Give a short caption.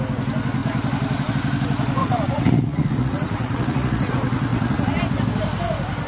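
An engine idling steadily, a low even rumble with a fast regular pulse, with a few brief knocks over it.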